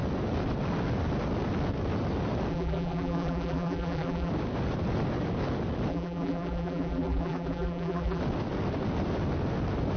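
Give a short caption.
Wind buffeting the microphone over the steady noise of a tour boat under way, with engine rumble and water rushing along the hull.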